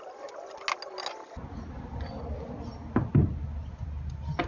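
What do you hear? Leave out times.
Small metal parts and tools clicking and clinking as a jointer is dismantled by hand: bolts, fittings and bearing parts handled and set down on a bench, with scattered sharp knocks.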